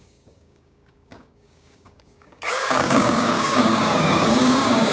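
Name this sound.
power saw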